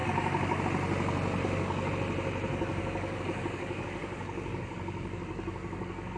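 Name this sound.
backhoe engine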